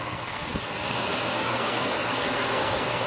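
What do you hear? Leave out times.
A 1999 Volvo S70's turbocharged 2.4-litre inline-five idling.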